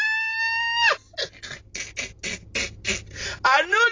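A man laughing hard: a high, held falsetto squeal for about a second, then a quick run of breathy, gasping laugh pulses, then a falling laugh near the end.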